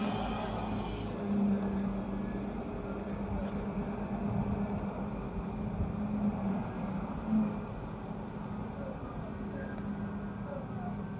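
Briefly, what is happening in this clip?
Steady, low-pitched engine hum from a motor running nearby, swelling and fading in level.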